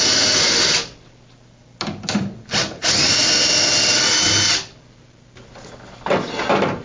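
Cordless power drill with a 5/16-inch socket running in two steady spurts with a faint motor whine, about a second and then about a second and a half, backing out mounting screws. A few clicks come between the spurts, and light handling noise follows near the end.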